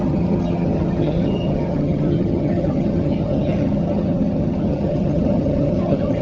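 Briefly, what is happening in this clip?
Cabin noise inside an SMRT C151 metro train on the move: a steady rumble of wheels on rail under a low hum.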